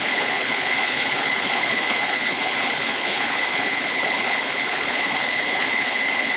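Philips food processor motor running steadily, its blade chopping walnuts, Brazil nuts and Medjool dates into a crumbly dough, with a constant high whine over the churning.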